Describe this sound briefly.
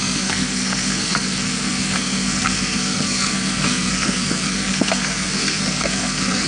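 Night-time outdoor ambience: insects chirping.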